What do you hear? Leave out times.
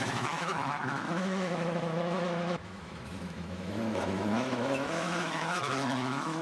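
World Rally Cars' turbocharged four-cylinder engines revving hard on a gravel stage, pitch climbing and dropping again and again through gear changes, with gravel and tyre noise as each car slides past. Several cars go by one after another, the sound jumping abruptly between them.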